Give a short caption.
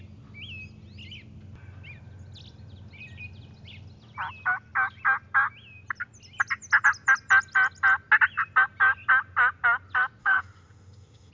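Turkey yelping.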